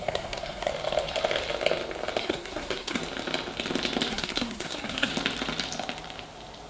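Curdled milk and whey pouring from a steel pot through a mesh strainer into a stainless steel bowl: a continuous crackly splashing that tapers off and stops about a second before the end.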